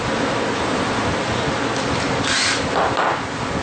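A cordless drill bit cutting briefly into a Kevlar composite fuel tank wall, two short rasping bursts about two and a half and three seconds in, over steady workshop background noise.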